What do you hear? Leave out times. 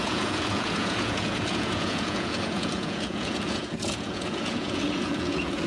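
00 gauge model trains running on the layout: a steady hum with a slowly wavering pitch and light clicking of wheels over the track.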